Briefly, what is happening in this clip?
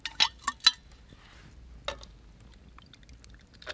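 Small metal clicks and clinks as a stainless hip flask's cap is handled.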